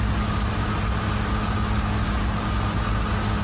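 Steady low hum of a vehicle inside the car cabin, with a faint steady whine above it and no change.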